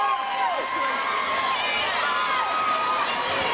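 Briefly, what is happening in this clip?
Loud crowd cheering and screaming, many voices holding long high shouts over one another without a break.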